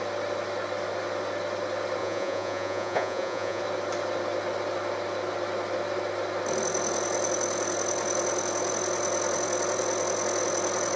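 Milling machine spindle running with an end mill. About six and a half seconds in, a high steady whine joins the hum as the cutter bites into the stainless steel bar, milling a hex flat. A single click comes about two and a half seconds in.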